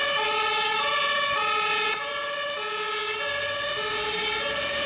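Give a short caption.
Fire engine's two-tone German siren (Martinshorn) sounding, alternating steadily between a high and a low note over the hiss of heavy rain.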